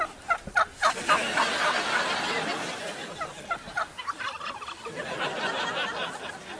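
Turkey gobbling in three bursts of short, rapid notes.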